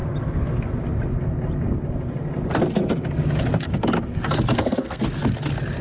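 Small boat's engine running steadily under wind and water noise, with a run of sharp, irregular knocks and splashes about two and a half to five seconds in.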